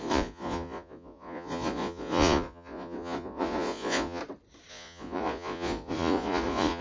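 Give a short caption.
Toy garbage truck's hand-cranked plastic compactor mechanism clicking and rattling in irregular runs as it is worked to press the paper trash in the hopper.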